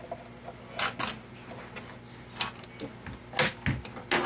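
Small metal clicks and clinks of a sewing machine's presser foot and its screw being worked loose and taken off the presser bar: a handful of separate sharp ticks, the loudest near the end.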